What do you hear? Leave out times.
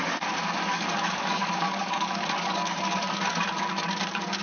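Kadıoğlu CKS80 walnut huller running: its electric motor spins the perforated grater drum as walnuts tumble and scrape against the rasp under a water spray, stripping their green hulls. The sound is steady.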